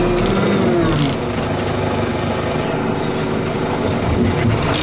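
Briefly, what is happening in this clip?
Backhoe loader's diesel engine running under working load as the boom swings and the bucket works.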